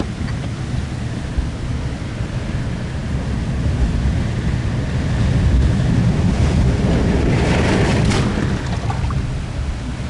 Puerto De Sardina, Gran Canaria, between stones
Las Palmas, Spain, 26 January 2017